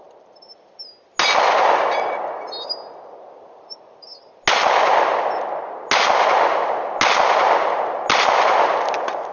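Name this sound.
pistol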